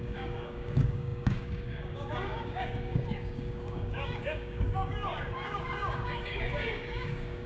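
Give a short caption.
Indoor soccer play on artificial turf: a ball being kicked and bouncing, with sharp knocks off the boards, and players' shouts and calls.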